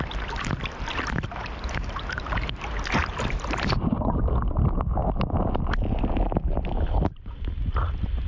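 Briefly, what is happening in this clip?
A swimming dog's splashing and sloshing through river water, heard at water level from a camera strapped to its back, with a dense run of irregular splashes and paddling strokes.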